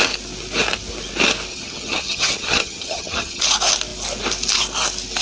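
Freezer frost being bitten and chewed close to a clip-on microphone held at the mouth: irregular crisp crunches, a few each second.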